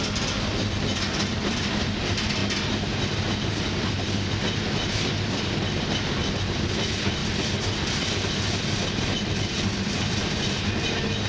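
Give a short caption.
Canadian Pacific freight train rolling along, heard from on board: a steady loud rumble with a low hum, and frequent clicks and knocks of the wheels on the rails.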